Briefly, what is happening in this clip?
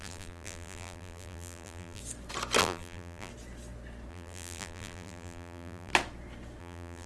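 Trading cards being handled and flipped through.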